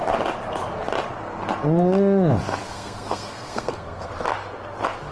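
Crackling pork skin crunching as it is chewed: a run of short, crisp cracks. About one and a half seconds in, a man's loud drawn-out hum, rising then falling in pitch, lasting under a second.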